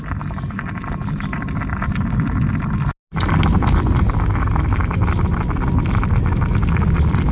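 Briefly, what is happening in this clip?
Wind rumbling on the microphone over a steady hiss flecked with many small crackles.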